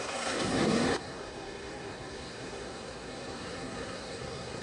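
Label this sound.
bench grinder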